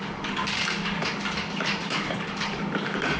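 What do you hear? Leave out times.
Irregular clicks and knocks of a hard plastic device enclosure being handled and turned over on a wooden bench while a small screwdriver works on it, with a few short scrapes, over a steady low hum.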